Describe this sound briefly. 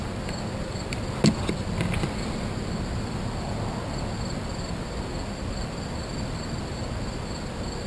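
Insects chirping steadily and faintly in the background.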